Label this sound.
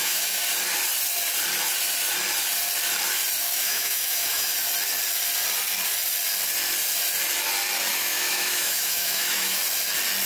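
angle grinder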